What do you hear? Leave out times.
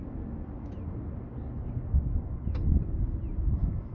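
Wind rumbling on the microphone along with the running noise of a mobility scooter rolling along a boardwalk.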